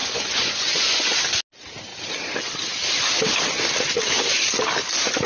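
Footsteps pushing through tall grass and ferns: leaves and stems brushing and crackling, with scattered soft steps, over a steady high hiss. The sound cuts out completely for a split second about one and a half seconds in.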